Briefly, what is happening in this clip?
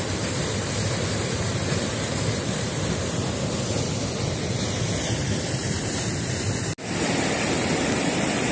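Small waterfall and rapid on a forest river, water pouring over a granite ledge: a loud, steady rush.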